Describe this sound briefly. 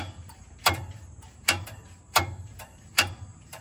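Railroad signal code relay clicking steadily as it pulses out 75 code.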